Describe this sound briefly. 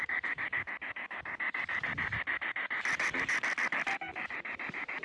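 P-SB7 spirit box sweeping the radio band, played through a JBL portable speaker.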